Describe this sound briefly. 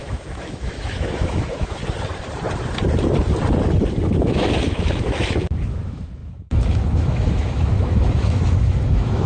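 Wind buffeting the microphone aboard a sailboat under sail, a gusty low rumble with water washing past the hull.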